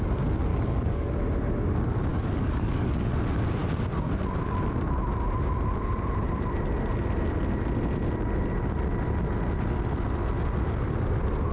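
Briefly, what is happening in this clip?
Four-stroke rental go-kart engine running at high revs through a race lap, its pitch shifting only a little through the corners, under steady wind and track noise on a helmet chin-mounted camera.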